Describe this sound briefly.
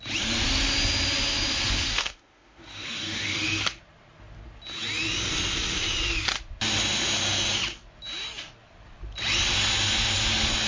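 Cordless drill running in five bursts, its motor whine rising and falling as it bores holes through a plastic plate.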